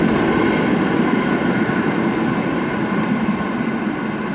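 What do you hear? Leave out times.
Steam train hauled by a class 52 2-10-0 locomotive passing at speed.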